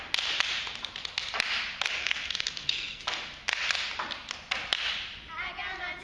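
Sharp claps and stomps from a children's stage routine come at an uneven beat, over waves of loud shouting and cheering.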